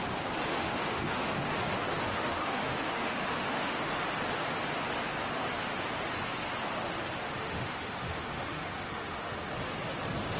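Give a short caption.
Steady rush of wind buffeting the microphone over surf washing up the beach.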